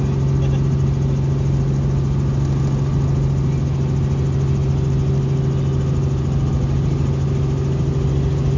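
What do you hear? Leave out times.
Robinson R44 Raven II helicopter heard from inside the cabin, its main rotor and six-cylinder Lycoming engine making a steady, unbroken drone with a strong low hum as it lifts off and climbs away from the runway.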